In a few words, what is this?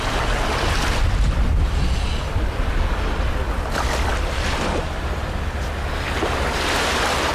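waves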